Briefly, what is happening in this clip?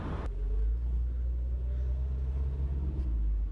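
Wind rushing over a hood-mounted camera as a 1965 Ford Mustang drives at highway speed.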